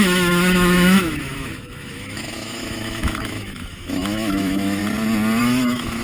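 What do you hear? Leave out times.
Husqvarna CR 125 two-stroke motocross engine revving hard under throttle, heard from on the bike.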